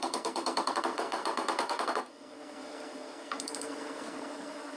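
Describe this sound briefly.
A small steel hammer tapping wooden dowel pins into slots in a board, in three long runs of very rapid, even taps.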